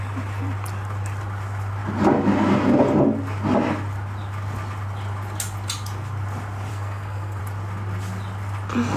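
A steady low hum, with bumps and rustling from someone moving about close to the microphone: a cluster about two to four seconds in and a louder one near the end.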